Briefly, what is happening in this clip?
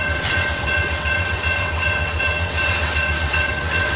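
Loaded coal hopper cars of a freight train rolling past close by. There is a deep steady rumble with wheels clicking over the rail joints, and a thin steady high whine above it.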